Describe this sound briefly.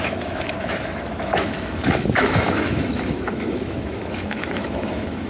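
Outdoor noise of walking along a railway track: wind on the microphone, with footsteps on the ballast and sleepers and a few sharp knocks.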